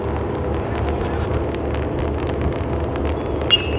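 Metal baseball bat striking a pitched ball near the end: one sharp ping with a brief metallic ring, heard over steady outdoor background noise and faint voices.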